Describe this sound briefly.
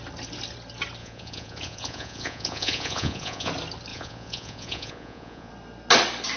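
Kitchen tap water running over raw chicken drumsticks as they are rinsed by hand in a steel sink, with small splashes and knocks.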